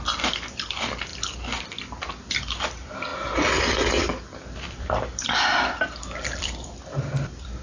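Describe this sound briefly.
Close-miked eating of janchi guksu, Korean noodles in spicy broth: wet slurps of noodles and broth from a wooden spoon, with chewing and small mouth clicks in between. A few longer, louder slurps stand out.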